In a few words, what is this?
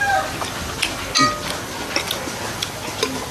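rooster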